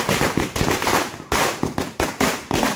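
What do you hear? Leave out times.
A long string of firecrackers going off in a rapid, uneven chain of sharp bangs.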